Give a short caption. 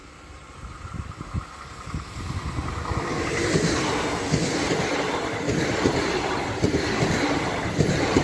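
ICE-T high-speed electric train passing at speed. A rising rush as it approaches.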